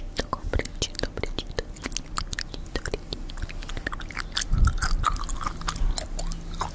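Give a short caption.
Close-miked wet mouth sounds: sticky clicks and smacks of chewing gum and lips right at a handheld recorder's microphones, scattered throughout, with a few low thumps in between.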